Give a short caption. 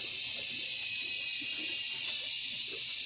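A loud, steady high-pitched hiss that grows louder in a few steps, with faint clicks of split bamboo strips being laid down and set against each other.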